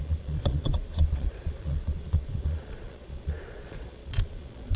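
Uneven low rumbling and thumping on the microphone, with a few faint clicks about a second in and again near the end.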